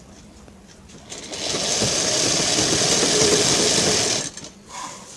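Sewing machine stitching a fall onto a saree's edge: a steady run of about three seconds starting about one and a half seconds in, then a second short run near the end.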